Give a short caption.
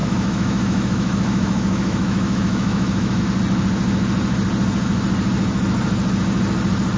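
Arçelik front-loading washing machine running, its drum turning with a steady motor hum and low rumble.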